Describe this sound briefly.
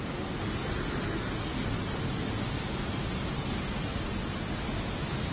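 Steam boiler hissing: a loud, steady rush of escaping steam.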